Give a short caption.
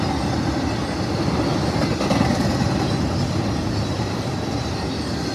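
Intermodal freight train rolling past, its cars of trailers and containers running on the rails in a loud, continuous, steady noise.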